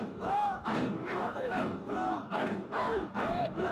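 A large congregation of men chanting Sufi zikir (dhikr) together, loud, rhythmic collective shouts repeating about twice a second.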